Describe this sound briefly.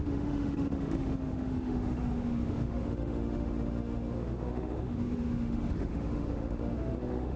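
Kawasaki motorcycle engine pulling away through the gears, its pitch climbing and dropping back at each of three upshifts.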